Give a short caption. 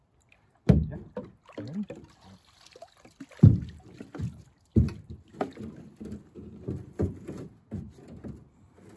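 Irregular knocks and a few heavy thumps of gear and paddles against a canoe, with light water sounds.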